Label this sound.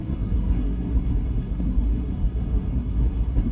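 rumble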